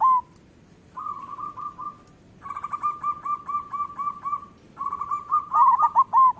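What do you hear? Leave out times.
Local zebra doves (perkutut) singing, about nine phrases in a row. Each phrase is a quick, even rattle of short notes on one pitch, running into loud, falling 'kung' coos. At times two voices overlap.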